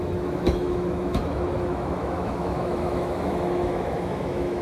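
A 415 series electric train rolls past, a steady rumble with its wheels clacking over rail joints a couple of times in the first second and a half. Under it, the level crossing's warning alarm rings on a steady tone.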